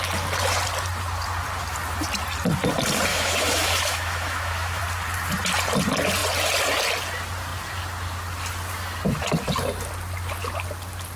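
Canoe paddle strokes in calm water: three strokes about three seconds apart, each a sharp knock as the blade goes in, followed by about a second of water rushing off the paddle, over a steady low hum.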